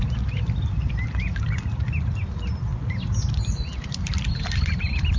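Mute swan cygnets peeping: a running string of short, high, arched calls, with a few sharp clicks.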